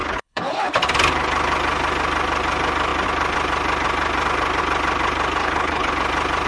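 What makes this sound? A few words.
engine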